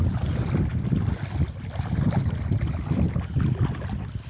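Wind buffeting the microphone in uneven gusts, over shallow seawater sloshing around wading legs.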